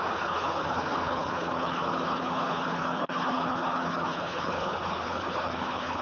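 Ryobi 40-volt 20-inch brushless battery lawn mower running with its blade spinning: a steady hum under an even rush of air. It keeps running without cutting out, with the faulty safety switches replaced by a toggle switch and a momentary button.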